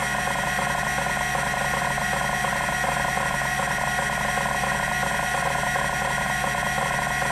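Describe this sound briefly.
TEAC SD-510 10 MB MFM hard drive's band stepper actuator seeking rapidly and without pause during a random-access test, a fast, even buzzing chatter over a steady high tone.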